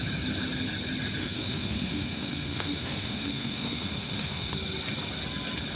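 Night chorus of crickets and other insects: a steady high-pitched trilling, some of it in fast even pulses, with a few faint ticks.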